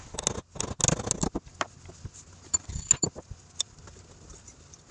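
Steel parts of a Farmall 300 torque amplifier's planetary carrier clinking and knocking as they are handled and taken apart by hand on a workbench. A cluster of sharp knocks comes in the first second and a half, a few more around three seconds in, then scattered lighter clicks.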